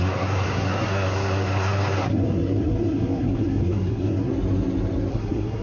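Old Ford pickup truck's engine idling steadily, heard at the exhaust tailpipe. A high hiss over the idle drops away suddenly about two seconds in, leaving a duller, steady rumble.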